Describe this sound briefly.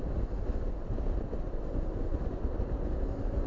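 Wind rushing over the microphone together with a Yamaha NMAX scooter's engine running steadily while it rides at road speed, a loud, even rumble with a faint steady engine tone.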